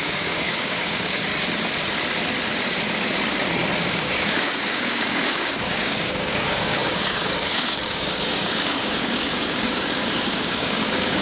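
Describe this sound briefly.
Pressure washer running steadily, its engine under the hiss of a rotary surface cleaner's water jets spinning against a concrete sidewalk. One of the surface cleaner's spray tips is partly clogged and not working right.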